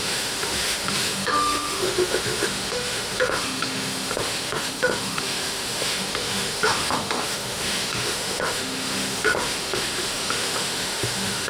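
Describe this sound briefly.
Bacon bits sizzling in their own rendered fat in a stainless steel pot, stirred steadily with a wooden spatula. The spatula scrapes the pot and knocks against it in frequent sharp clicks.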